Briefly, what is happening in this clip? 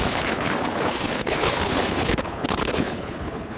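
Motorbike engine running at riding speed, with loud rushes of wind over the microphone.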